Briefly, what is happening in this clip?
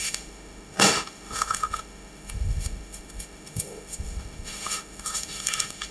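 Thin plastic wrapping being torn and peeled off a clear plastic toy capsule egg.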